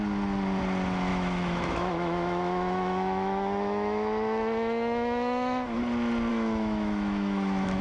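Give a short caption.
Sport motorcycle engine at riding speed, its revs climbing and falling again and again as it is shifted and throttled through a run of bends.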